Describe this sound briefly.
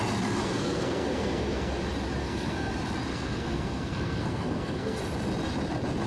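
Freight train of loaded-or-empty coal gondola cars rolling past at close range: a loud, steady rumble of steel wheels running on the rails.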